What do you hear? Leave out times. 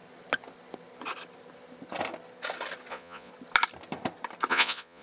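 Kitchen clatter while a breakfast is plated: scattered light clinks and taps of dishes and utensils.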